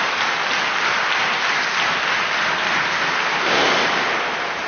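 Wrestling crowd in a gymnasium applauding and clapping, with a louder swell about four seconds in.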